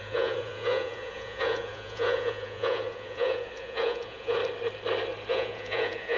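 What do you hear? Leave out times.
A three-rail O-scale model freight train rattles along its track.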